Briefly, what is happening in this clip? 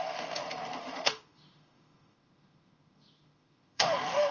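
Kubota V2203 four-cylinder diesel being cranked over by its electric starter with the fuel bleed open.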